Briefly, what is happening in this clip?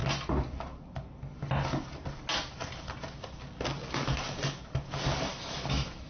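Cardboard box of hockey card packs being opened and its foil packs handled and stacked, with many short crinkles, rustles and clicks of wrapper and card stock.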